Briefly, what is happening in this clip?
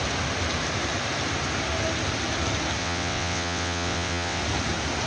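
Heavy rain mixed with hail pouring down in a steady downpour.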